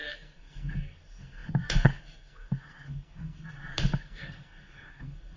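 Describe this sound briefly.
Sledgehammer blows on a Keiser forcible-entry machine.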